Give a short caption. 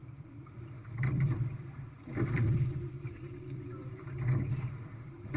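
Quad sculling boat under way at a steady stroke rate of about 20 strokes a minute.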